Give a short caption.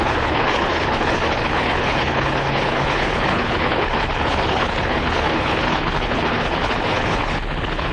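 Jet engines of a Boeing 747-200F freighter running: a loud, steady rush with a low hum under it.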